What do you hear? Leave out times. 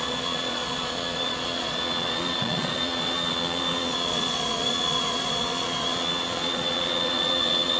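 HobbyKing X900 tricopter's electric motors and propellers whining steadily as it hovers and drifts, the pitch wavering slightly as the throttle is worked, with a thin steady high tone over it.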